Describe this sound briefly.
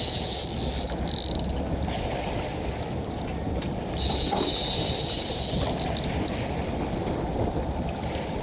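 Steady rumble and water noise of a trolling sport-fishing boat under way.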